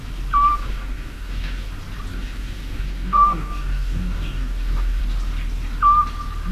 Lachania, Rhodos, Griechenland - Lahania, Taverna Platanos and church square, Eurasian Scops Owl calling at night
Village center at night. The sound of water flowing from a well, and a Eurasian Scops Owl (Otus scops) calling in the bigger one of the Platana Trees at Taverna Platanos. Binaural recording. Artificial head microphone set up on the terasse. Microphone facing south east. Recorded with a Sound Devices 702 field recorder and a modified Crown - SASS setup incorporating two Sennheiser mkh 20 microphones.
Περιφέρεια Νοτίου Αιγαίου, Αποκεντρωμένη Διοίκηση Αιγαίου, Ελλάς, 22 October 2021